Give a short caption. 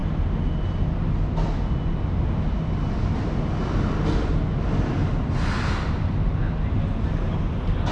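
Steady low rumble of road traffic.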